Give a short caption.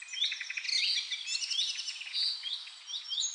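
Several small songbirds chirping and trilling together, their calls overlapping without pause over a faint steady hiss.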